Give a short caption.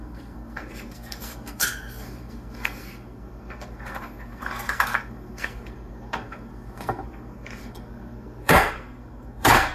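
Knife chopping blue crabs in half: a few light clicks.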